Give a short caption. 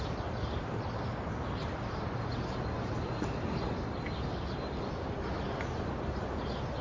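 Steady outdoor background ambience with faint, scattered bird chirps.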